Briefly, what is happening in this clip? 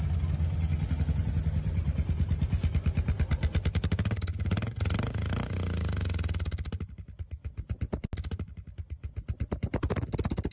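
Royal Enfield Meteor 350's single-cylinder engine revving through a Red Rooster Polestar Pro aftermarket silencer.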